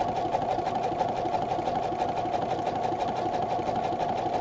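Computerized domestic sewing machine running slowly and steadily while sewing a wide, close satin stitch. It makes a steady motor hum with rapid, even needle strokes.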